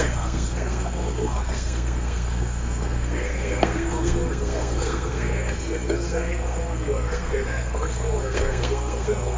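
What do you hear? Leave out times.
Cardboard case being handled and opened.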